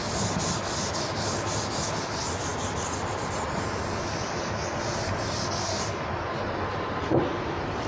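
Chalkboard duster rubbing across a blackboard in repeated wiping strokes, erasing chalk; the wiping stops about five and a half seconds in. A short, louder pitched sound follows near the end.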